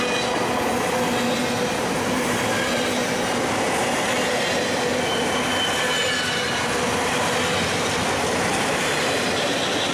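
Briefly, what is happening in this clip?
Intermodal freight cars rolling past on steel wheels, a loud steady rumble with wheels squealing in high, steady tones at several pitches.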